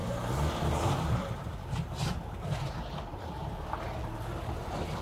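Old Lada sedan driving off on wet pavement: its engine runs with the pitch rising and falling as it pulls away, with tyre and road noise.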